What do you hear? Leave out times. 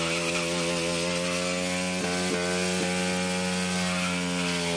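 Motorcycle engine held at steady high revs.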